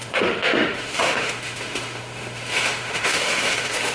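Plastic cake-mix bag crinkling as it is handled and the mix shaken out into a mixing bowl, with a few sharp crackles in the first second and softer rustling after.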